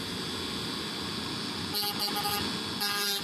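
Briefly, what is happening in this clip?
Small handheld electric rotary tool whining in repeated bursts as it cuts the glider's fibreglass, switching on and off with a steady lower hum in between.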